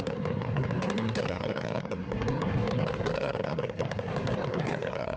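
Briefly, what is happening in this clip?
Aerial fireworks in a rapid barrage.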